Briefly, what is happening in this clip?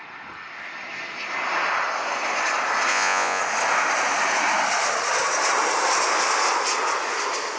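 Fixed-wing aircraft engines passing close by.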